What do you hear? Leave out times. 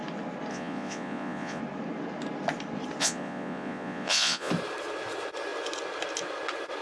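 Hand tools and metal and plastic chainsaw parts clicking and clattering on a workbench during disassembly: scattered light clicks and clinks.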